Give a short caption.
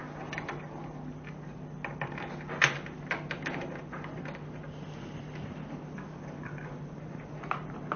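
Scattered light clicks and knocks of a PC case fan's plastic frame and spacers being handled and pushed into the metal case.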